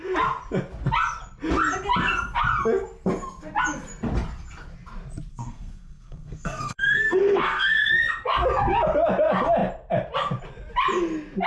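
Husky puppy whining and yipping: a string of short, pitch-bending whines, a quieter lull in the middle, then louder, longer wavering whines from about six and a half seconds in, the puppy 'talking back'.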